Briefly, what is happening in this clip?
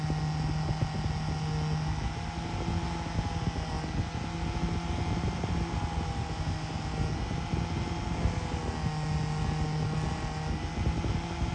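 Bench-mounted angle grinder running steadily while a rusty knife blade is held against its spinning disc. Its high whine sags slightly in pitch now and then as the blade is pressed on.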